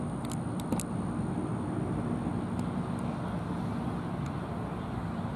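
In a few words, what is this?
vehicle engine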